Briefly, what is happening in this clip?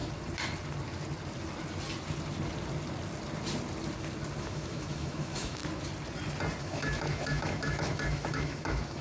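Wooden spatula stirring and scraping a thick tomato-and-spice masala with potato chunks around a non-stick pan, over a steady sizzle of the masala frying in oil.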